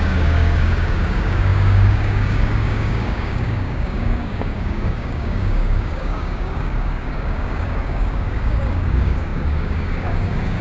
Walking across the different streets, From the pedestrian street with tourists, Traffic Sound, Motorcycle sound
Binaural recordings, ( Proposal to turn up the volume )
Zoom H4n+ Soundman OKM II
15 February 2014, 17:23